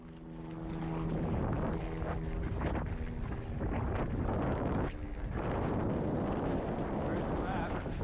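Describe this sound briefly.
Mountain bike descending a dirt trail, heard on a helmet-mounted GoPro: wind rushing over the microphone mixed with the rattle of tyres and bike over dirt.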